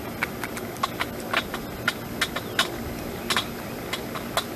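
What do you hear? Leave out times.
Crows pecking peanuts and dry cat food from a shallow metal pan: a string of irregular sharp taps of beaks on the pan and the food.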